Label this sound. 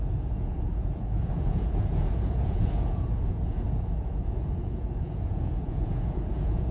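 train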